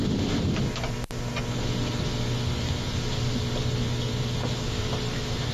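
A pause in talk-radio audio: a steady low hum with faint background noise, broken by a few faint clicks.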